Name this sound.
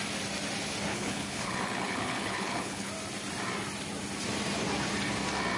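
sewing machine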